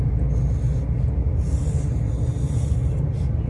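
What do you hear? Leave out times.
Pencil drawing on paper: short, scratchy strokes that come and go at irregular intervals, over a steady low background hum.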